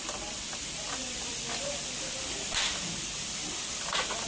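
Sharp metal-on-metal clicks as an L-connector bracket is worked into the corner of an aluminium office-partition frame with pliers: a small click at the start, then two loud clicks, one near the middle and one about four seconds in.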